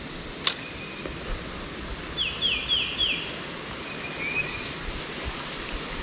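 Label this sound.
bird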